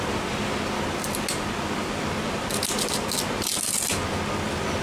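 Fingers rubbing and peeling soaked paper backing off an aluminium faceplate to uncover toner-transfer labels: a few short, faint scratchy rustles, from about a second in until about four seconds in.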